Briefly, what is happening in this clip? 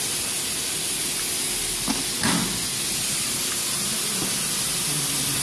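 Steady hissing noise from a CNC panel-router line.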